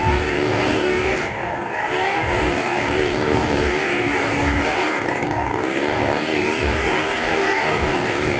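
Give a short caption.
Motorcycle engine running hard as it laps the wooden wall of a well of death. It is loud and continuous, its pitch wavering up and down over and over as the bike circles.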